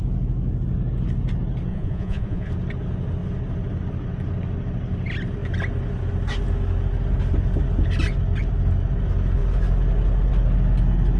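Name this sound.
plastic wrap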